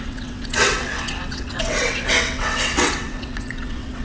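A person slurping and eating instant noodles from a bowl with chopsticks: a few short, noisy sucks and breaths about a second apart, over a faint steady hum.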